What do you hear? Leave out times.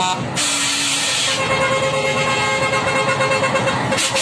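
Scania 113 trucks' 11-litre straight-six diesel engines running.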